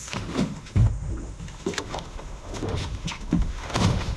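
Water slapping against the hull of a drifting fishing boat in irregular short knocks, over a steady wash of sea noise.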